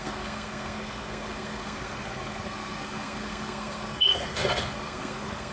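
A steady background hum with one sharp metallic clink about four seconds in, ringing briefly and followed by a short rattle, as metal kitchenware is set down beside the stove.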